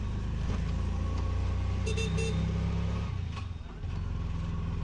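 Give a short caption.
Auto-rickshaw engine running as it drives along, heard from inside the open cabin.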